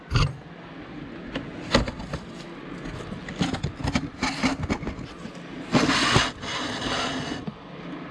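CAV diesel injector from a Perkins 6.354 on a hand-lever pop tester, fired into a plastic catch bottle: a few sharp knocks from the pump lever and handling, then two hissing bursts of spray about six and seven seconds in as the nozzle opens under pressure.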